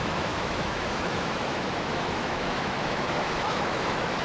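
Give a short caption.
Small surf breaking and washing up a sandy beach, a steady rushing wash of water, with low wind rumble on the microphone now and then.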